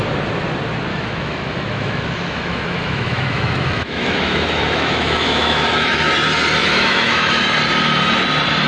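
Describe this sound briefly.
Street traffic: motor vehicle engines running continuously, their pitch rising and falling as vehicles pass.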